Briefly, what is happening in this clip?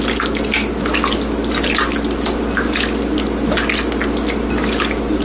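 Bare hand squishing chicken pieces in a thick wet yogurt marinade in a ceramic bowl: irregular wet squelches and smacks, over a steady low hum.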